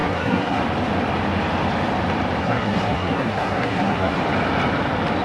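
Steady low rumble and rush of the car ferry Suzuran's engines and machinery as the ship passes. The sound is even throughout, with no separate knocks or tones.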